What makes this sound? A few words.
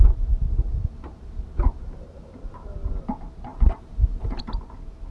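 livestock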